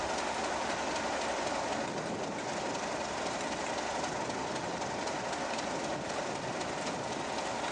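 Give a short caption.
Class 37 diesel locomotive's English Electric V12 engine running loud and steady as it moves off slowly.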